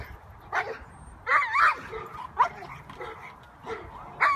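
Young dog barking in agitation at a helper with a stick, on a long line during protection work: four bursts of barking about a second apart, two of them drawn out into a high, wavering yelp.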